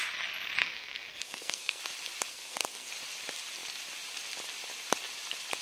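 Potatoes frying in a pan over a campfire: a steady sizzle with scattered sharp pops and crackles, cutting off abruptly near the end.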